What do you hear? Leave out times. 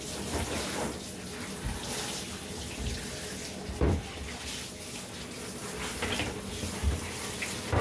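Handheld shower sprayer running steadily onto a dog's wet coat in a bathtub, rinsing out shampoo, with several sharp knocks now and then.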